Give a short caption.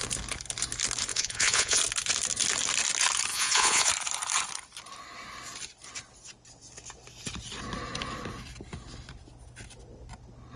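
Foil wrapper of a Magic: The Gathering booster pack crinkling and being torn open.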